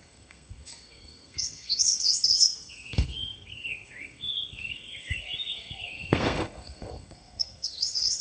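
Small songbirds chirping in quick, high twittering phrases, in spells, with a couple of short dull thuds in the middle.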